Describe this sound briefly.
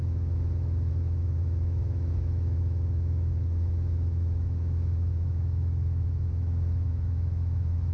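Piper PA-28-161 Warrior II's four-cylinder Lycoming engine and propeller running steadily in flight, heard inside the cabin as a loud, even, deep drone with a few steady overtones.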